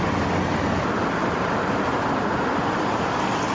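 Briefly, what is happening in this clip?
Steady road noise inside a moving car at highway speed: tyre rumble, engine and wind rushing without a break.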